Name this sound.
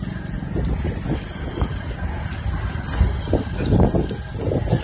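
wind noise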